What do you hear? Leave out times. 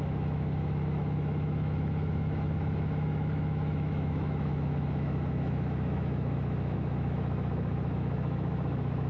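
1992 Harley-Davidson Heritage Softail Classic's 1340 cc Evolution V-twin running steadily while the motorcycle is ridden at low speed.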